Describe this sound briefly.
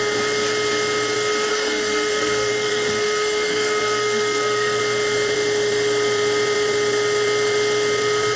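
Electric power tool motor running steadily with a high whine.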